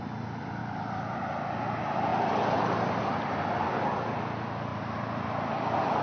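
Cars driving past, with engine and tyre noise building about one and a half seconds in, easing off, then building again near the end.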